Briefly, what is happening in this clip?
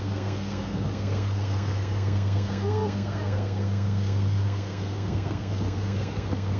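A boat's engine running steadily under way with a low hum, over the rush of the wake churning past the hull.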